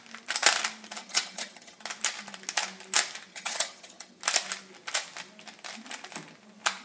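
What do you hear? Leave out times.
A plastic Rubik's Cube's layers being turned rapidly by hand: bursts of quick clacking and clicking broken by short pauses.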